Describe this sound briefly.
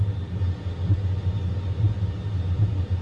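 Airbus A320 full flight simulator's cockpit sound, a loud, steady low rumble of airliner engines and runway roll with a faint steady whine above it, starting suddenly.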